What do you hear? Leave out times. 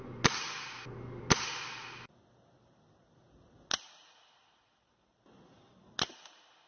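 Gamo CFX nitro-piston air rifle firing .177 pellets: a series of sharp single cracks.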